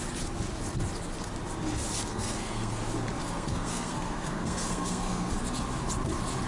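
Hands kneading soft honey-cake dough on a floured countertop: quiet rubbing and pressing, with a few light knocks of the dough against the counter.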